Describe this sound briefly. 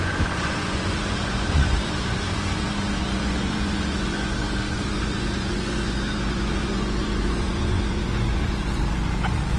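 Volkswagen Golf R's turbocharged four-cylinder engine idling steadily, a constant low hum.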